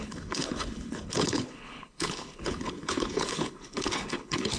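Hands rummaging through small belongings, crinkling packaging with scattered light clicks.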